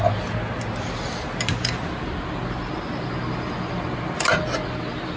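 Small metallic clicks as an S&S Super E carburetor and its throttle cable linkage are handled: one sharp click just after the start and a louder one about four and a half seconds in, each with a brief ring, and a few faint ticks between them, over a low steady hum.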